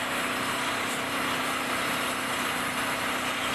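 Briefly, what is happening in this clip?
Metal lathe running, with a tool cutting an oil groove inside a spinning bronze bush: a steady machine hum with cutting noise.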